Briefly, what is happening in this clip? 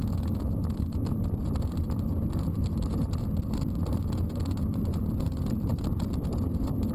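Wind buffeting an action camera's microphone on a moving mountain bike, with the tyres rolling over a dirt road: a steady low rumble.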